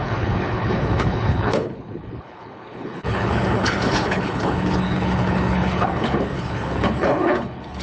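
Heavy machinery engine running with a low steady hum. Sharp metal clanks come through as scrap metal is pulled from a pickup truck bed, and the machine noise dips for about a second two seconds in.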